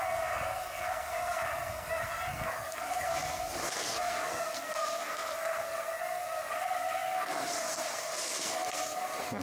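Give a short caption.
Rabbit hounds baying as they run a freshly jumped rabbit hard. Their voices overlap into one unbroken, wavering chorus.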